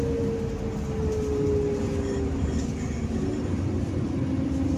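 Inside a moving city bus: steady low engine and road rumble, with a whine that slowly drops in pitch over the first two and a half seconds.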